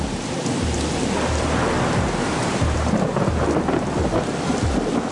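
Thunderstorm sound: steady heavy rain with low, rolling thunder rumbling under it, building slightly over the first second or so.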